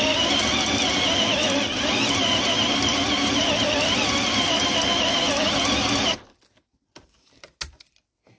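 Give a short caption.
Cordless electric drill turning a 40 mm hole saw into a wood board. The motor runs under load with its pitch wavering.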